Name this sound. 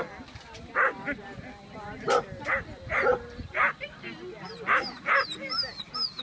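dog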